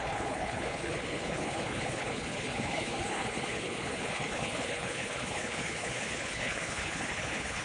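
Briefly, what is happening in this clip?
Kademe 7 m³ truck-mounted road sweeper at work: its machinery runs steadily and loudly with a few held whining tones, while the rotating side brush scrubs grit along the kerb.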